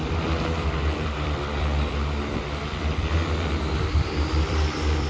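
JIYI XC30 agricultural spraying drone hovering low with a full 30-litre tank of water, its rotors giving a loud, steady low drone.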